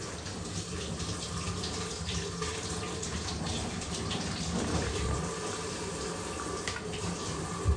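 A cat eating close by, a steady run of wet licking and chewing noises as it works at food in a small dish, with a sharp click near the end.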